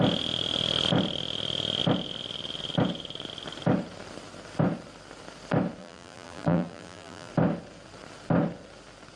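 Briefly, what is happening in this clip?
Film background score.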